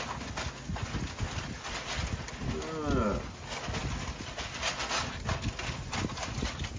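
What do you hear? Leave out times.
Aluminium foil crinkling and rustling in irregular crackles as it is handled and laid over ribs on a smoker grate.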